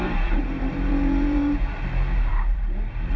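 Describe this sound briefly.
Mazda MX-3's swapped 2.5-litre KL-DE V6 engine being driven hard through a slalom: revs repeatedly climb and drop as the driver accelerates and lifts between cones.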